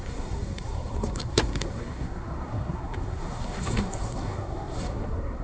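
A steady low rumble throughout, with sharp knocks and clicks of fishing gear about a second in and again about three and a half seconds in, as a rod is pulled from its holder on the boat.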